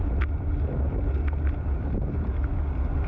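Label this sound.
wind noise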